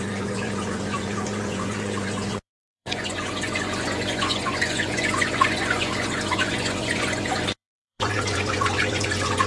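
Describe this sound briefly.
Water trickling and splashing in a hydroponic growing system over a steady low hum.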